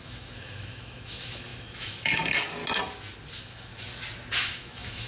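Kitchen clatter: a quick cluster of sharp clinks and knocks of kitchenware about two seconds in, then two more single knocks near the end, over a low steady hum.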